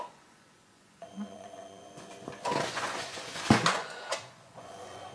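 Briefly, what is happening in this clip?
Canon iP90 inkjet printer running a printhead cleaning cycle.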